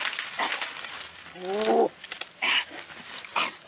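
Mango tree leaves rustling and stems and twigs snapping as branches are pulled and fruit is picked, in a run of short crackles. About two seconds in comes one short rising call.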